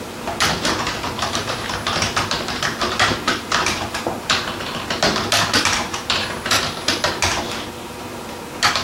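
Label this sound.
clicking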